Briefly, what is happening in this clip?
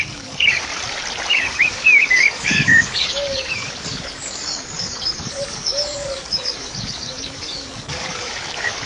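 Small birds chirping and twittering in short high calls over a faint steady hiss.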